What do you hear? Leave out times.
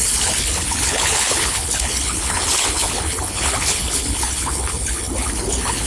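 Water splashing and trickling around people wading through a shallow muddy stream while hauling a fishing net, with a few brief louder splashes.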